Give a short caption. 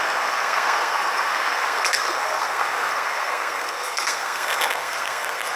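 Sharp clacks of the Evzones guards' hobnailed tsarouchia shoes striking the marble paving as they march and stamp. The clacks come singly or in quick pairs.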